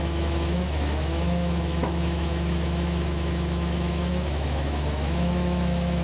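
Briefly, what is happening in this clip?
Large band sawmill's machinery running steadily, not cutting.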